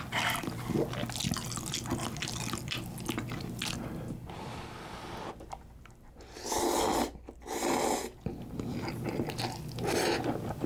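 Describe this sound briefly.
Instant cup ramen noodles eaten with chopsticks into a close microphone.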